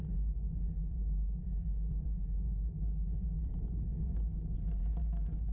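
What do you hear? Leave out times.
Steady low rumble of a bicycle riding up a rough gravel track, picked up by the camera mounted on the bike: tyre and frame vibration mixed with wind on the microphone.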